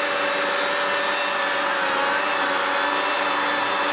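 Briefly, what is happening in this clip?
Shear-wave seismic vibrator trucks running: loud, steady mechanical machine noise carrying several steady tones.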